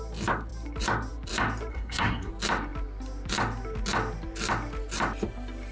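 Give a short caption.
Chef's knife slicing an onion on a wooden cutting board.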